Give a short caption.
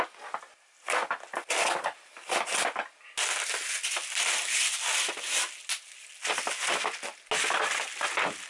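A cardboard mailing box being torn open with a few short, sharp rips and snaps.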